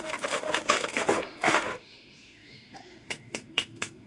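Clear plastic blister tray crackling and crinkling as a toy action figure is pulled out of it, for about two seconds; after that it goes quieter, with a few light plastic clicks.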